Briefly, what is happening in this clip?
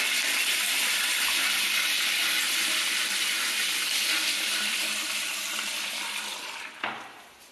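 A flushometer toilet flushing.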